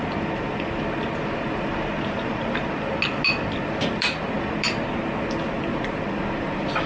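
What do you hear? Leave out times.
Porcelain soup spoon clinking against a glass bowl of ginger soup.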